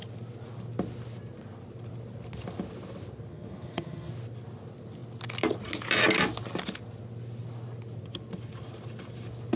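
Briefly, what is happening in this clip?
Paper and card being handled, slid and rustled on a wooden tabletop, with a few louder swishes.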